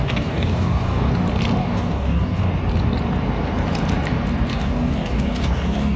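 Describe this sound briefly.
Cats chewing and eating meat from a plastic plate close by, a continual run of small wet smacks and clicks, over a steady low hum.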